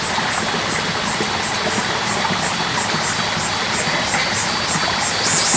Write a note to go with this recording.
Cicadas called, Stream sound, Frogs called, The upper reaches of the river, Bird sounds, Zoom H2n MS+XY